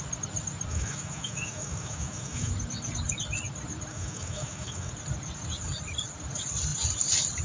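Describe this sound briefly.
Insects trilling steadily in one continuous high-pitched tone, over a low outdoor rumble, with a few faint short chirps and a couple of soft clicks scattered through.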